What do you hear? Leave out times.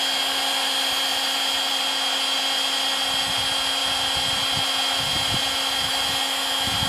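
Electric heat gun running steadily, its fan blowing with a constant high whine. It is playing hot air over sanded polyethylene to melt out the sanding marks and bring back the colour.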